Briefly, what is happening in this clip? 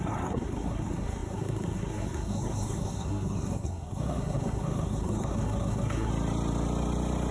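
Motorcycle engine running while riding, with wind noise.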